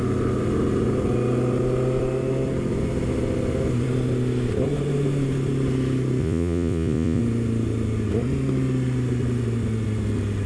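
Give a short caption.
Kawasaki Ninja ZX-6R 636 inline-four engine running at highway speed over strong wind rush on the microphone.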